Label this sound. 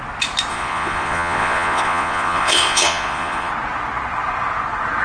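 metal part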